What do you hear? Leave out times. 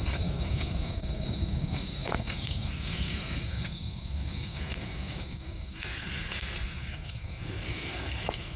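Outdoor wetland ambience: a steady high insect drone.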